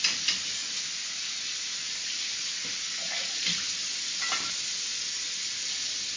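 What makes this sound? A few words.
faucet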